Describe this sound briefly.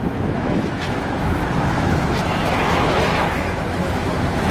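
Steady road traffic on a busy street.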